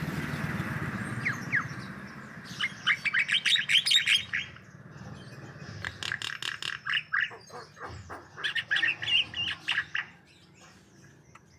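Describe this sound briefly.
Javan myna (jalak kebo) singing in repeated bouts of rapid, harsh chattering.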